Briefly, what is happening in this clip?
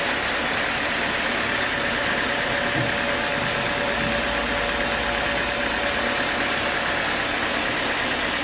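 Horizontal band sawmill running steadily, its blade cutting lengthwise through a young teak beam.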